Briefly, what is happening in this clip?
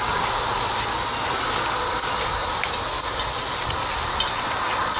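A steady high-pitched drone of summer insects.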